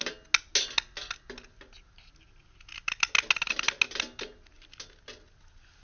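A utility knife blade cutting and shaving a hard bar of soap with a silver coating, with crisp crackling snaps as chips break off and scatter on the table. The snaps come in two flurries, the second starting about three seconds in, with a few more near the end.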